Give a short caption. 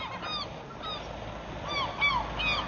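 A flock of birds calling faintly: many short, arched calls, overlapping and irregular, several close together at times.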